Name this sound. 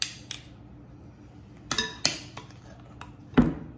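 spoons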